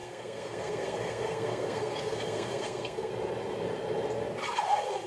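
Red-hot mild-steel center punch held in a brine quench, sizzling steadily as it cools, with a short falling tone near the end. This is the sound that normally means the steel was at a good temperature and has hardened.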